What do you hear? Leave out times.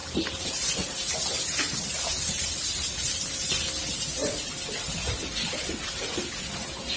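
Steady hiss of running water, with scattered light knocks.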